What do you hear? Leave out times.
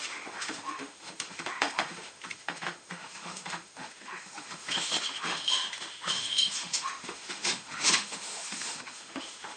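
A litter of cockapoo and cocker spaniel puppies playing together, whimpering and giving short yips amid scuffling and knocks as they clamber over each other and their toys in a plastic pool.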